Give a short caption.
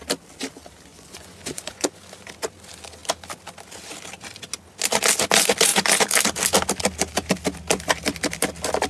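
Slime being squeezed, pressed and stretched by hands, giving rapid crackling and popping clicks.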